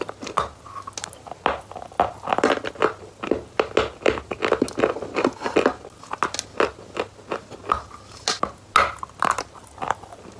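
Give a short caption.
Wet "Valuichik" chalk being bitten and chewed close to the microphone.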